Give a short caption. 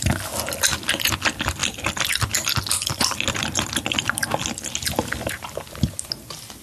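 Close-miked biting and chewing of whole raw abalone: crisp, crunchy bites mixed with wet chewing and mouth sounds.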